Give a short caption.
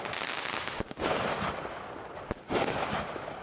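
Aerial fireworks display: shells bursting in quick succession, a dense, unbroken run of bangs with crackling between them.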